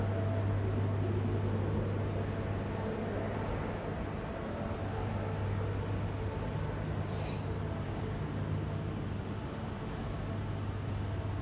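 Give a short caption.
Steady ambience of a large, almost empty railway station concourse: a constant low hum under a broad rushing background.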